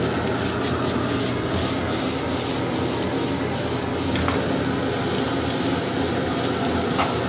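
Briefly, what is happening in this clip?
Spaghetti and broccoli frying in a pan over a gas burner: a steady sizzle, with metal tongs scraping and clicking against the pan as the pasta is stirred.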